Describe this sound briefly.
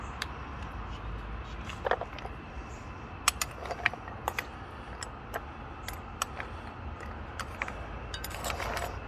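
A metal spoon clinking and scraping against clam shells and the cast-iron Dutch oven while butter is stirred into the clam broth.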